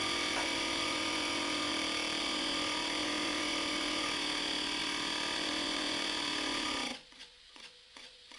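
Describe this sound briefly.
Bulkon hermetic refrigerant compressor.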